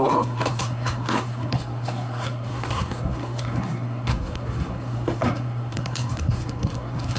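Cardboard chocolate boxes being handled and turned over: scattered light taps, scrapes and rustles over a steady low hum. A brief wavering voice-like sound comes right at the start.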